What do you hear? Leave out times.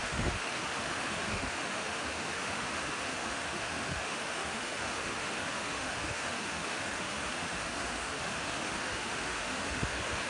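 Heavy rain pouring down in a steady, dense hiss.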